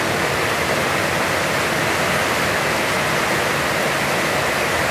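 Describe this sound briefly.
Heavy, constant rain: a steady, even hiss of falling water.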